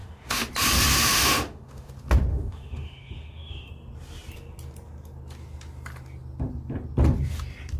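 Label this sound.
cordless drill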